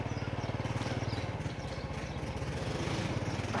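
Small motorcycle engine running steadily at low road speed, with a rapid, even pulsing beat.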